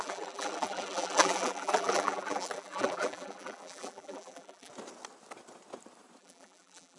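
Line and spool of an ice-fishing tip-up reel being handled and wound by hand: a dense run of small clicks and rustles, loudest in the first few seconds, then fading.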